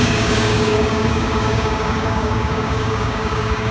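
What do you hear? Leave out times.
Last well car of an intermodal container train rolling away on the rails: wheels rumbling with a steady tone, slowly fading as the train recedes.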